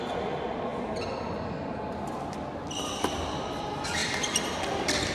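Badminton shoes squeaking on the court floor and sharp racket strikes on the shuttlecock in a large indoor hall, getting busier in the last second and a half as a rally gets going, over a steady hall background.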